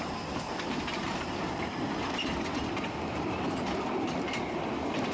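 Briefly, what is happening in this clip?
Narrow-gauge steam locomotive passing close.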